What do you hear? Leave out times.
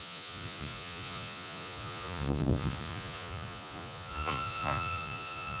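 Compressed air hissing steadily into a 17.5-inch tubeless truck tyre on a tyre changer while its beads are being seated, after a few low knocks from handling the tyre.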